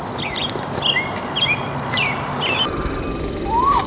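Wild birds calling: a series of short, high chirps during the first three seconds, then a lower call that rises and falls near the end, over a steady low outdoor background.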